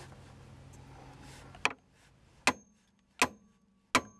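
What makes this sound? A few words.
hammer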